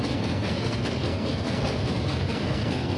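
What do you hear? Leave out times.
Express train running over a steel truss bridge, heard from on board: a steady rumble of wheels on the rails that holds at one level throughout.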